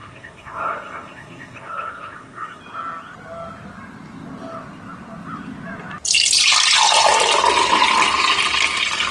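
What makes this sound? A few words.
birds, water tap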